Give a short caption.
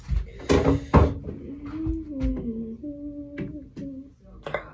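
Handling noise as cables and objects are moved.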